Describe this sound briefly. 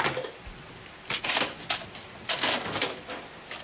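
Irregular clusters of sharp clicks and clacks from hard objects being handled.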